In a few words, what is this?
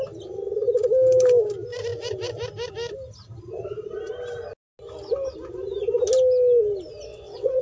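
dove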